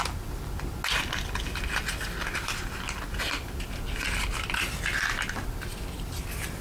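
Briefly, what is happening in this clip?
Small cardboard boxes being opened and tiny plastic toy accessories handled: scattered light clicks and crinkling.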